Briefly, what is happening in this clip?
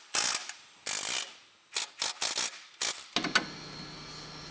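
Hand ratchet wrench clicking through a quick run of strokes as the upper mounting bolts of an EXOSLED ski conversion are tightened.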